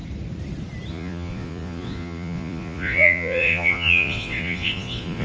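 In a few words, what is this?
bird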